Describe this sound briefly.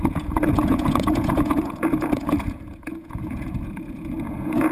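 Small motorboat's engine running, its loudness rising and falling unevenly, with a few brief dips.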